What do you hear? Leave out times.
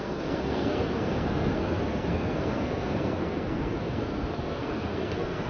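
Sea surf washing over the boulders of a rock jetty, with wind buffeting the microphone.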